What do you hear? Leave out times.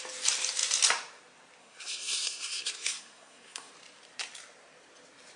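Hydrangea stems and leaves rustling and crackling as they are handled and dead leaves are pulled off by hand, in three short bursts with a few sharp clicks between.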